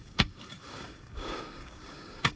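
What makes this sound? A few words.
digging tool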